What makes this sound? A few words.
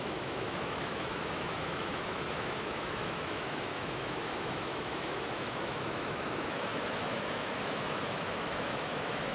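waterfall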